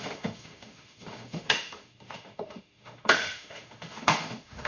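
Plastic push clips of a Honda Ridgeline's front engine-bay shield popping loose as the shield is lifted straight up: a series of sharp plastic snaps every second or two, with the rustle and knock of the plastic panel between them.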